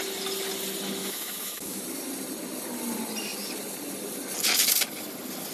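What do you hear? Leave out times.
Stick (arc) welding on a thin sheet-metal tank: the arc crackles and hisses steadily.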